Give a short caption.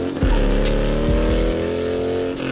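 Car engine accelerating hard through the gears.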